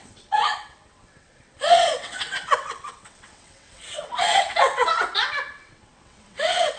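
A girl laughing uncontrollably in four long fits, with gasps and quiet gaps of about a second between them.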